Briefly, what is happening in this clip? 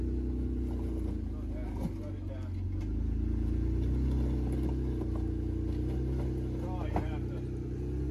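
Engine of a lifted Jeep Wrangler Rubicon rock crawler, revving up and down in pulses as it climbs over boulders.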